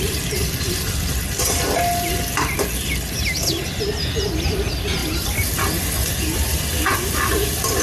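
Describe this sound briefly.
Sliced onions sizzling in hot oil in an aluminium pressure cooker, with many sharp clicks and scrapes of a spoon against the pot as they are stirred.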